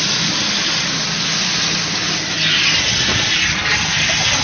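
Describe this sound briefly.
Water hissing steadily from a garden hose spray nozzle as carp are rinsed clean over a metal tub.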